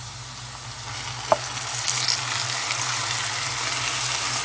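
Hot oil sizzling in a nonstick frying pan as fresh fenugreek (methi) leaves are pushed in from a bowl with a wooden spatula and stirred over potato and onion; the sizzle grows louder about a second in. A single sharp tap of the spatula comes about one and a half seconds in.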